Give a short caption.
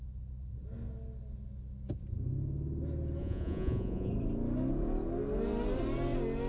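Lamborghini Urus twin-turbo V8 heard from inside the cabin.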